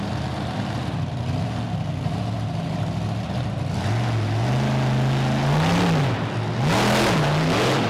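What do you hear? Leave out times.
Monster truck engines running and revving hard.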